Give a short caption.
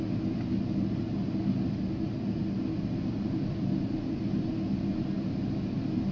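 Steady low cabin rumble inside a jet airliner taxiing after landing, with an even engine hum of several steady low tones that does not change.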